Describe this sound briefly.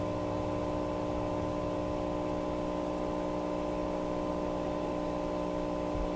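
A steady droning hum made of several held tones, unchanging throughout.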